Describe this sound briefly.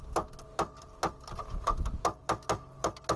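Hammer blows on the front end of a Chevy S-10 pickup, beating a replacement headlight into its mounting.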